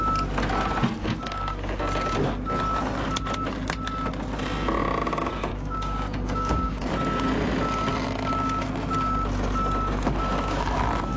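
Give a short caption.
Tracked excavator moving on a trailer deck.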